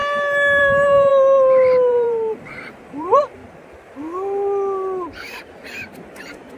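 An animal howling: one long call of about three seconds that sags slightly in pitch, then a short rising yelp and a second, shorter howl about a second long.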